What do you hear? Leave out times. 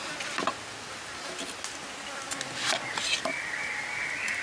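Kitchen knife slicing a raw carrot on a round wooden chopping block: sharp knocks of the blade striking the wood.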